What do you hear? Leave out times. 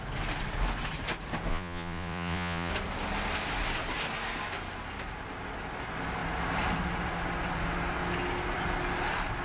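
A vehicle driving on a road, heard from inside the cab: steady engine and tyre noise, with a few brief clicks.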